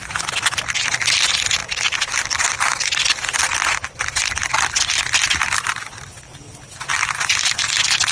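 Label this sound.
plastic sheet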